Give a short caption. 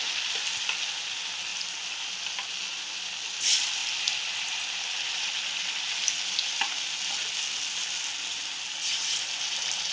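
Buckwheat-flour-battered potato slices sizzling as they deep-fry in hot ghee in a kadhai, a steady hiss that swells as more pieces are dropped in. A few light clicks of the spoon against the pan.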